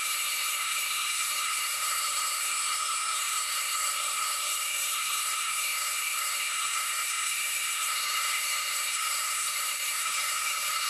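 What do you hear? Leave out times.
Deckel FP1 milling machine's spindle running at a steady speed with a high whine, a drill chuck in its head spot drilling the mounting plate.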